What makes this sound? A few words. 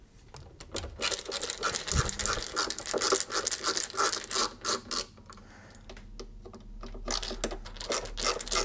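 power screwdriver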